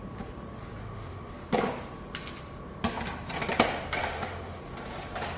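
Knocks and clatter on a plastic cutting board as peeled garlic cloves and shallots are tipped out of a plastic tub onto it: sharp knocks about one and a half, two and a half and three and a half seconds in, over a faint steady hum.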